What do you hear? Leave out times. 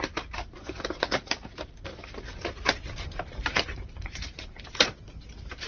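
Paper rustling and crackling in short, irregular bursts as a greeting-card envelope is opened and the card drawn out.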